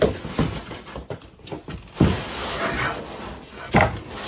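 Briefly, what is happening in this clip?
Cardboard boxes being handled on a wooden desk: an inner box sliding and scraping out of its outer shipping carton, with rubbing and scattered knocks and a few sharper thumps of cardboard against the tabletop.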